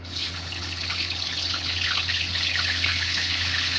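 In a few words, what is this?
frying food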